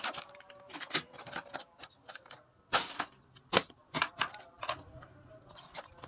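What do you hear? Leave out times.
Stiff clear plastic blister packaging of 1:64 diecast model cars being handled and opened: irregular clicks and crackles of the plastic, with a few louder snaps.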